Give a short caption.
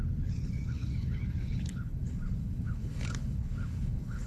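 Fishing reel being cranked in a steady retrieve.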